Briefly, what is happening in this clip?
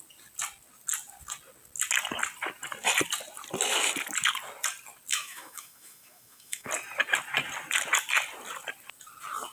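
Close-up wet chewing of sardines and rice, with many small mouth clicks, in three stretches broken by short pauses.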